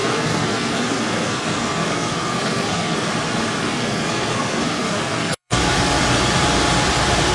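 Steady, even hiss of background noise of the kind a ventilation fan or running machinery makes, cut off for an instant about five and a half seconds in and then going on with a little more low rumble.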